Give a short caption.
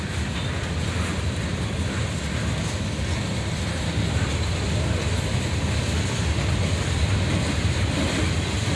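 Freight train rolling past close by.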